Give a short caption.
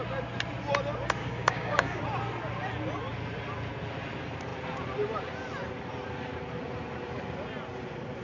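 Distant voices and calls from players and the sidelines, with no clear words.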